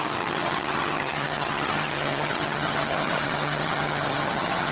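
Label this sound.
outboard motor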